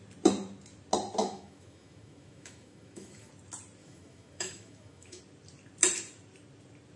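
A metal spoon knocking and clinking against a ceramic bowl while scraping in and stirring wet coriander paste, a handful of irregular sharp knocks, the loudest about half a second in and again about five and a half seconds in.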